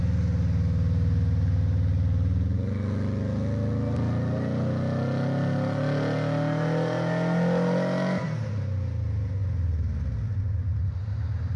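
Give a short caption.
Supercharged Honda D15 four-cylinder on a chassis dyno, breathing through an unequal-length header and a Blackwidow Venom 250 muffler. The revs hold steady.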